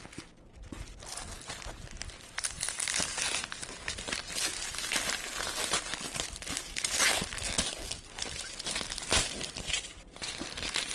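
Plastic postal mailer bag crinkling and crackling as it is handled and pulled open by hand, with irregular crackles and one sharp, loud crackle near the end.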